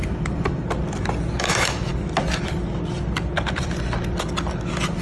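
Small cardboard box being handled and its end flap opened: scattered light taps, scrapes and rustles of the card, with a short cluster of scraping about one and a half seconds in.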